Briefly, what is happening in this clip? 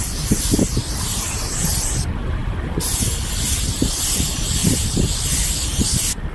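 Airless paint spray gun hissing as it sprays undercoat onto a corrugated steel roof.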